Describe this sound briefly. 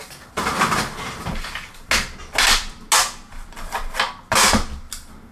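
Trading cards, a card box and its packaging being handled and set down on a glass counter: irregular sharp clicks and taps, with soft rustling in between.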